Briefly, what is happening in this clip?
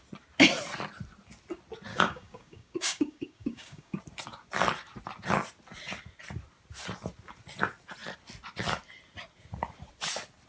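A wet Yorkshire terrier rubbing and burrowing into a blanket to dry herself: the fabric rustles and scuffs in quick irregular bursts, mixed with the dog's breathing.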